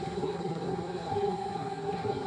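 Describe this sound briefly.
Twin-screw rubber sheeter running, its electric gear motor and rolls giving a steady mechanical hum with a thin high whine on top.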